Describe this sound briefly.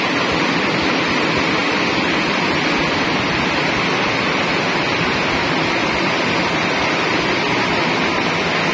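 Heavy rain pouring steadily onto corrugated metal roofs and leafy trees, an even, unbroken hiss.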